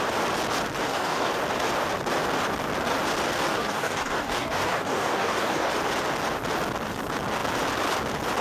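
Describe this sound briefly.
Steady wind rushing over the microphone at an open carriage window, over the running noise of a train hauled by Great Northern Railway V class 4-4-0 compound steam locomotive No. 85 Merlin.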